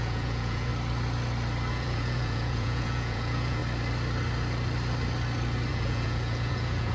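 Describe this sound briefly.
Quad (ATV) engine running at a steady pitch as the machine is ridden along a dirt trail, a continuous drone with no revving.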